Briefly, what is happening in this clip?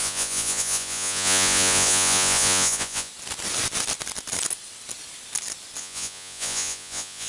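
Hand work on a wooden board: small clicks and knocks.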